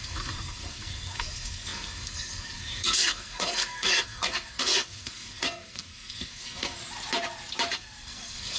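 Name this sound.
frying food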